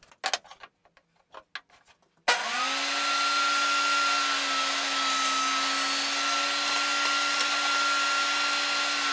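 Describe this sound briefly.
Makita benchtop table saw running in three separate stretches, each starting as the motor spins up to a steady whine, while thin wooden panels are ripped to width against the fence.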